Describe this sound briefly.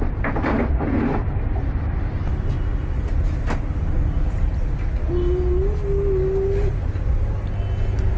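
Steady low rumble.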